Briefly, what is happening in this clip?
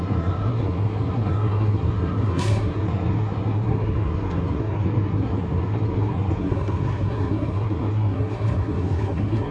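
Cummins ISL9 diesel engine of a 2010 NABI 40-foot transit bus running steadily, heard from inside the rear of the cabin.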